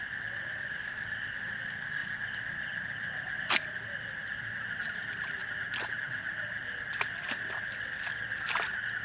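Steady, high, grainy trilling of night insects, with one sharp knock about three and a half seconds in and a few fainter clicks and rustles after it.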